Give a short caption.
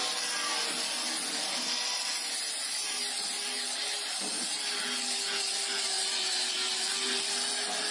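Small electric angle grinder running against the steel side panel of a tractor trolley, scouring off old paint and rust. It makes a steady motor whine, its pitch wavering a little as the wheel is pressed in, under a harsh gritty hiss from the disc on the metal.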